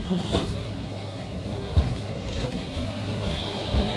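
Low rumble and a few soft bumps from a phone's microphone being handled as the phone is moved around, over steady room hum.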